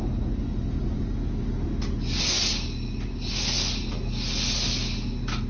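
RA2 diesel railcar heard from the cab: the diesel engine hums steadily, and three short hisses of compressed air from the train's pneumatics come in the second half, with a few sharp clicks between them.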